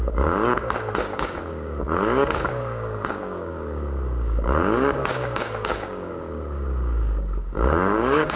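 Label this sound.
car exhaust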